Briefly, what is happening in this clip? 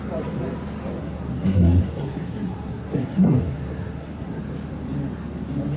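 Indoor tennis hall ambience: a steady ventilation-like hum with a constant higher tone, scattered sharp tennis ball hits and bounces from the courts, and brief shoe squeaks on the court surface.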